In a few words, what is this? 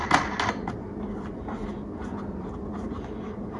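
wing nut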